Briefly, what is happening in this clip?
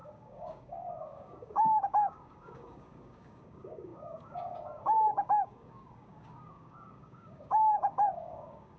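Zebra dove (perkutut) cooing.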